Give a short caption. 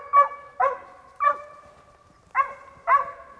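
Mountain cur squirrel dog barking on the chase.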